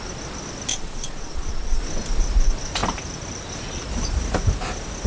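Insects chirping in a steady, high-pitched, pulsing trill, with a few soft clicks and a low rumble from the microphone being handled.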